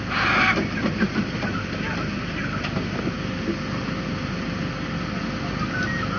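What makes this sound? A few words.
background noise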